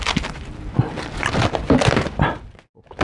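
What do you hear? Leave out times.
A roll of cling film being handled and pulled at: irregular crinkling of plastic film with light knocks.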